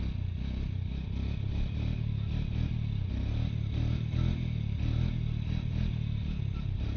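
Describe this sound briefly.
Honda TRX90 ATV's small single-cylinder four-stroke engine accelerating hard through the gears.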